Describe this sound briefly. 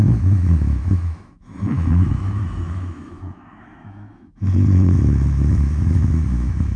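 A person snoring.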